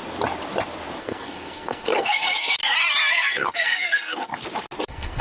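Young pigs grunting a few times, then one pig giving a loud, wavering squeal that lasts about two seconds.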